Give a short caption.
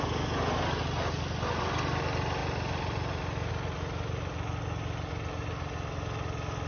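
Garden tractor engines running steadily while plowing sod.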